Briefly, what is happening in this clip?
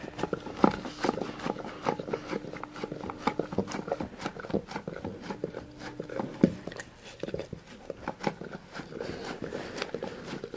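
Golden retriever licking peanut butter out of a plastic tub: a string of irregular wet smacks and small clicks.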